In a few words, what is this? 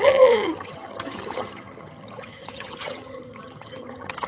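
woman's voice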